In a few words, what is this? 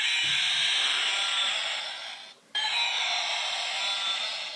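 sound toy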